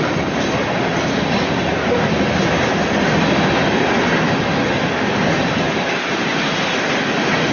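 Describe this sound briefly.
Freight train of covered hopper cars rolling past, steel wheels clacking over the rail joints with a steady, loud rumble and rattle.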